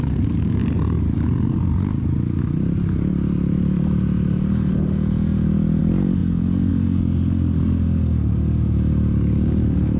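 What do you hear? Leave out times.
Off-road trail motorcycle engine revving unevenly, its pitch rising and falling as it works.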